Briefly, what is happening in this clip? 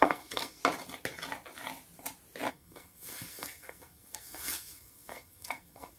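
Wooden stick scraping and tapping inside a plastic tub as clear epoxy resin is scraped out of it.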